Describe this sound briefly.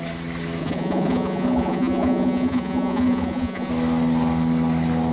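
Steady mechanical hum of a running motor.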